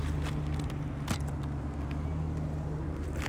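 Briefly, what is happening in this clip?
Diesel engine of heavy earthmoving machinery running steadily under load, with a few sharp knocks; its pitch rises slightly before the sound changes abruptly to a rougher engine mixed with frequent clanking knocks.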